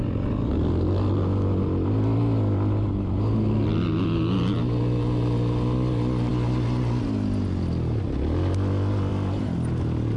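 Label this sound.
quad bike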